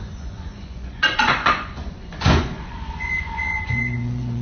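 Microwave oven being worked: a few clicks and a sharp knock as the door shuts about two and a half seconds in, then a few short keypad beeps, and a steady low hum as the oven starts running near the end.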